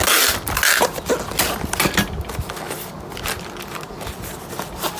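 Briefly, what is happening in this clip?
Corrugated cardboard being folded and handled by hand.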